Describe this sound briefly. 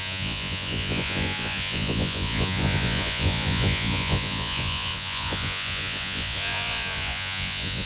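Mechanical sheep-shearing handpiece on a jointed drive arm running steadily with a hiss and rapid clatter as it cuts through the fleece.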